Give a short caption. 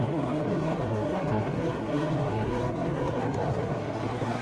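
Climax geared steam locomotive running under way, heard from inside its cab: a loud, steady din of engine and running noise that holds unbroken.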